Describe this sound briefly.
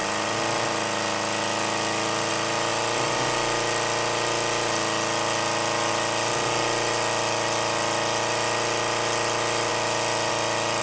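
Small model steam engine on 50 psi steam at wide-open valve, driving a small generator under electrical load.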